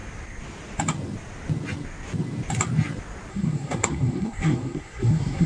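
A few faint, separate clicks of a computer mouse, irregularly spaced, against a near-silent room.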